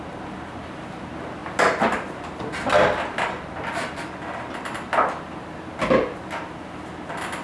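A string of knocks and clunks, the loudest about three seconds in: a folding metal step stool being climbed and an over-the-range microwave's door opened, then a dish handled inside to take out the cooked meatloaf.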